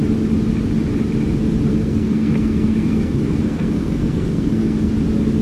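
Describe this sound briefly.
A motorized banca's engine running steadily, a low drone with one strong held tone. The engine has recently been repaired.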